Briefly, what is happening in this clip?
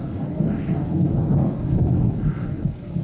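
Thunder.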